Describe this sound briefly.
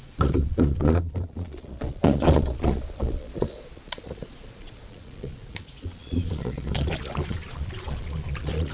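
A bass being fought to a plastic fishing kayak: repeated knocks and bumps against the hull over a low rumble.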